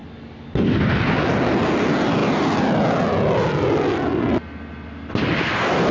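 Ballistic missile launch: the rocket motor's roar starts abruptly about half a second in, with a falling whoosh as the missile climbs. It breaks off briefly and a second launch roar starts suddenly about five seconds in.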